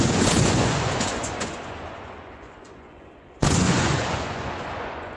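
Two heavy artillery reports from 152 K89 (Soviet 2A36) 152 mm towed field guns, about four seconds apart. Each is a sudden boom that rumbles away over the next couple of seconds.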